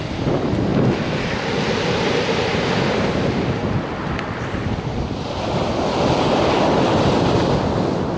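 Sea waves breaking and washing up a pebbly sand beach, with wind buffeting the microphone. A louder wave breaks about five and a half seconds in and runs on for a couple of seconds.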